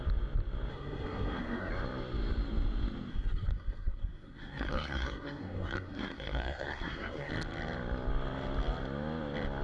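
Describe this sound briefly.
Pit bike's small single-cylinder four-stroke engine heard close up from on board, revving up and dropping back again and again as the rider accelerates, shifts and brakes around the dirt track.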